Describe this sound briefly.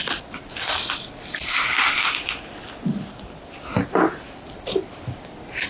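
A banana is pulled off the bunch and peeled by hand: several bursts of soft tearing as the peel strips come away, with small taps on a wooden board.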